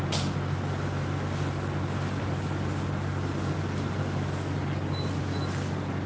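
Steady low hum with an even haze of room noise.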